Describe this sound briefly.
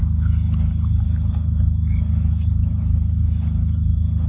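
A steady low hum throughout.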